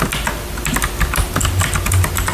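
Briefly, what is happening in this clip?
Typing on an HP GK320 mechanical keyboard with clicky blue switches: fast runs of sharp key clicks.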